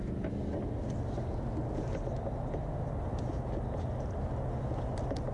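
A steady low rumble, with a few faint light clicks over it.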